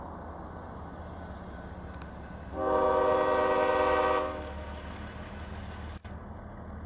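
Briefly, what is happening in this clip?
Union Pacific diesel locomotive's multi-chime air horn sounding for a grade crossing.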